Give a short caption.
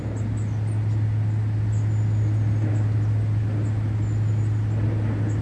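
A steady low hum, with small birds' short, high chirps coming and going above it.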